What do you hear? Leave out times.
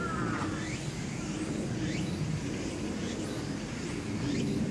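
Birds calling over a steady low rumble of city background noise.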